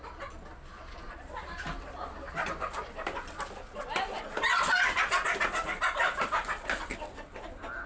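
Chicken clucking, breaking into a loud run of rapid cackling about four and a half seconds in that lasts two seconds or so.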